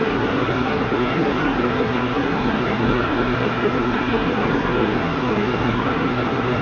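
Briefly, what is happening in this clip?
Induction cooktop running under a pan of water as it heats.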